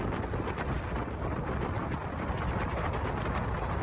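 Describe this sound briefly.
Wind rushing over a microphone held out of a moving passenger train's window, mixed with the steady running rumble of the coach on the rails.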